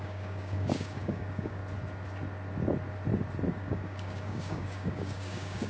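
Hands tucking banana leaves and jute sacking around the rim of a large metal cooking pot: scattered rustles and soft knocks, several in quick runs, over a steady low hum.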